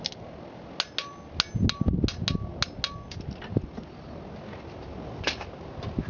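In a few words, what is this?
ratchet wrench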